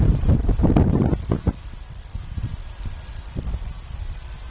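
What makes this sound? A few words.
wind noise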